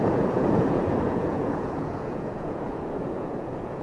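Steady rushing noise of wind and sea at the water's edge, a little louder in the first second.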